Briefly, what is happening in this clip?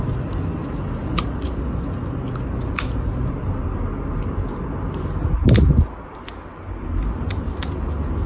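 Binocular parts and a small screwdriver clicking and knocking while a pair of Bushnell binoculars is taken apart.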